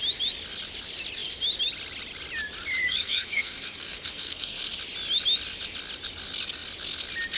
Early in the morning with lots of mosquitos around.